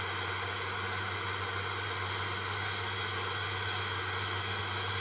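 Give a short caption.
Valtra T151 tractor's 6.6-litre six-cylinder diesel engine running at a steady speed.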